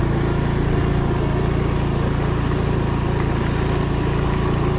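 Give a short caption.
Motorcycle engine running at a steady speed while riding, a constant even hum.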